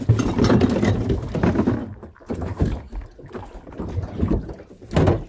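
Small inflatable boat on choppy water: water slapping and knocking against the hull, with one sharp thump about five seconds in.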